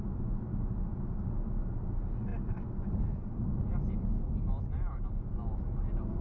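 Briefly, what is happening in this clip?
Inside the cabin of a MK7 Volkswagen Golf R under way: the steady drone of its turbocharged four-cylinder engine mixed with road and tyre noise.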